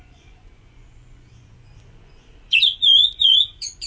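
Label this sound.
thrush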